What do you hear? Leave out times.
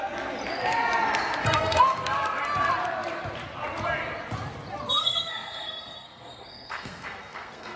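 A basketball bouncing on a hardwood gym floor during play, with indistinct shouting from players and spectators.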